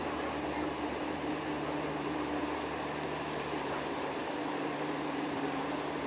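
A steady mechanical hum with a few held low tones under an even noise.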